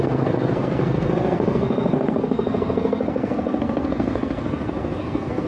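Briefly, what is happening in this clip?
Helicopter passing over, its rotor beating rapidly.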